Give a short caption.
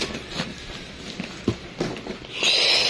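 Hands patting, tapping and scratching on a taped cardboard box.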